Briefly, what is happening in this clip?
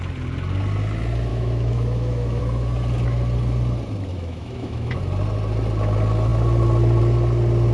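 JCB 3DX backhoe loader's diesel engine working under load, its pitch dipping and recovering several times as the loader scoops and lifts soil.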